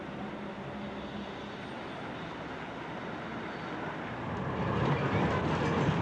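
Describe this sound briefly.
Old Lisbon streetcar running on its rails.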